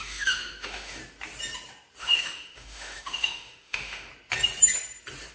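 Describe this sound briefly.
Wooden rolling pin rolling out dough on a floured countertop: quick repeated back-and-forth strokes, with short high squeaks on many of them.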